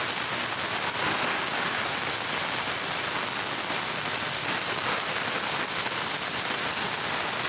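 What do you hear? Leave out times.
Air plasma cutter cutting steel plate: a loud, steady hiss of the plasma arc.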